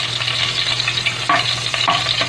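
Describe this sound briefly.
Garlic and meat sizzling in hot oil in a nonstick wok while being stirred, with the utensil clacking and scraping against the pan.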